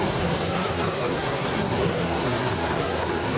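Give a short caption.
Steady rushing airflow inside a glider cockpit on aerotow, with a faint low drone from the tow plane's engine ahead.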